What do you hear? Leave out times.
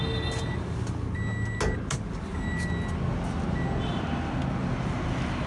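Handling noises of a 2016 Toyota Vios as its bonnet is opened.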